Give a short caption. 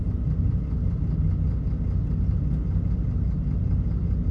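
MAN Lion's City LE city bus's diesel engine idling steadily, a low even run that does not rise or fall.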